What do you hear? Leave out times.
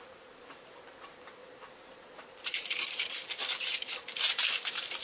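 Foil baking cup crinkling and crackling, with spice salt rustling, as a lamb skewer is pressed and rolled in the chilli-cumin salt inside it.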